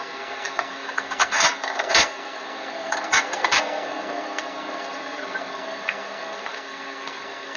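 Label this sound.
machinery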